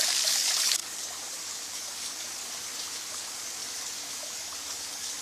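Water trickling and splashing over wet rocks in a small stream, a fairly loud hiss that cuts off suddenly about half a second in, leaving only a faint steady hiss.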